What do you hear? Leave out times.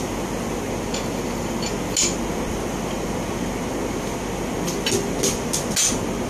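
Metal clinks and knocks of an IKEA ADDE chair's steel tube leg frame being handled and fitted to its seat.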